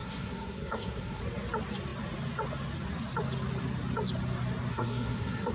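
Male watercock calling: a steady series of short, clucking notes, repeated a little more than once a second.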